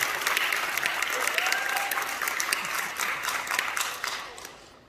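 Audience applauding, with a few voices mixed in; the clapping dies away near the end.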